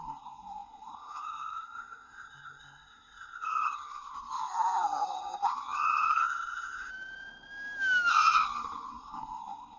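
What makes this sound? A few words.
siren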